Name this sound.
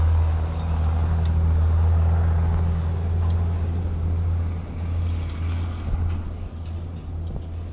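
vehicle engine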